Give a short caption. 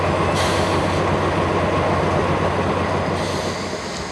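Pielstick diesel engine of an Alsthom diesel-electric locomotive hauling a passenger train past at low speed.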